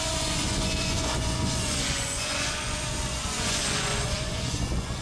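Align T-Rex 250 electric RC helicopter in flight, its motor and rotor giving a steady whine that wavers slightly in pitch. Heavy wind rumbles on the microphone underneath.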